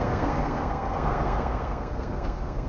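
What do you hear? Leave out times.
A car driving at highway speed, with steady engine and road noise heard from inside the vehicle.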